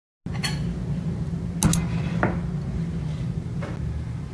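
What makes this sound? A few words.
keyboard typing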